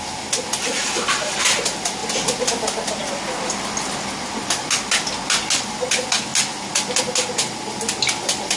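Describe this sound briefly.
Large kitchen knife chopping a hand-held banana blossom into thin shreds.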